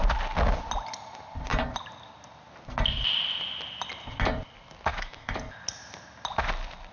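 Sparse, irregular knocks and clinks, a few of them followed by a short ringing tone that fades away.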